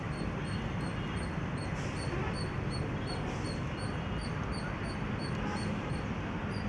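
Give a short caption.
Steady open-air background noise at a cricket ground.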